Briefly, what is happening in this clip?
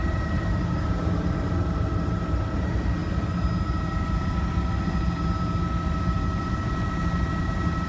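Helicopter engine and rotor noise heard inside the cabin in steady cruising flight: a constant low rumble with a steady high whine above it.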